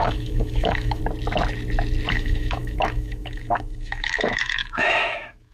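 Close-miked gulping as a person drinks an iced dark drink from a glass jar: steady swallows, a little more than one a second, with ice cubes clinking against the glass. Near the end, a short noisy burst of sound as the drinking stops.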